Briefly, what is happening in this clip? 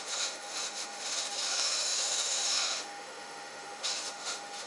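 Turning chisel scraping the face of a yoyo half spinning on a Record Power wood lathe.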